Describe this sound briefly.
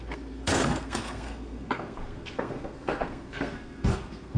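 Stainless steel kitchen utensils (ladles, tongs, whisk, mesh strainer) clinking and clattering as they are picked up and set down in a drawer organizer tray.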